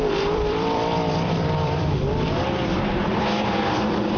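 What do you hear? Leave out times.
360 sprint car V8 engine running loud and steady.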